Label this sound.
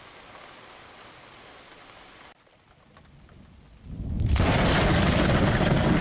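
thunderstorm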